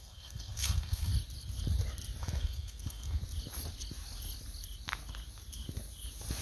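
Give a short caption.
Autumn insects trilling steadily, with scattered footsteps on a path.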